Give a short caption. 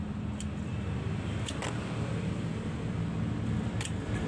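Hand pruning shears snipping through tree roots.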